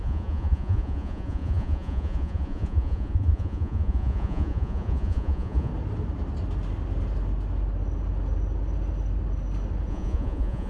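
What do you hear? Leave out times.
An SNCF train on the station tracks.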